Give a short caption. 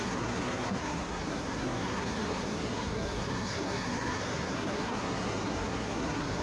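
Ocean surf breaking and washing over flat shoreline rocks, a steady rush of waves.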